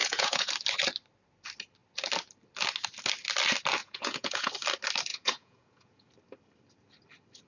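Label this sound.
card box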